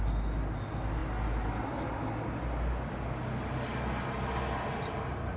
Helicopter - Mc Donnell Douglas 520N
Helicopter flying Mc Donnell Douglas 520N flying